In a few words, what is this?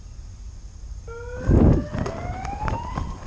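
paintball gun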